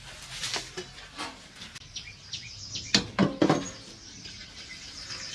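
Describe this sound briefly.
Birds chirping steadily in the background, with a handful of louder clatters and splashes from a stainless steel pot and bowl of water being handled.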